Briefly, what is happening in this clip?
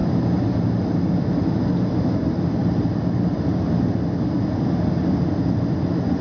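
Steady roar of a Boeing 767-300ER's jet engines and rushing air heard from inside the cabin in climb, low and even, with a faint steady high whine above it.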